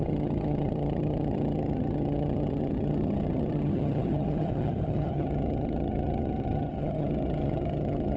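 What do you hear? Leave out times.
Go-kart engine heard from on board, running continuously. Its note rises and falls as the throttle opens and lifts.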